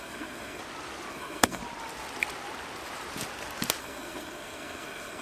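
Steady rushing of a nearby stream, broken by a few sharp wooden knocks as a short log is picked up and stood upright on a fallen trunk for splitting, the strongest about one and a half seconds in and a pair a little past the middle.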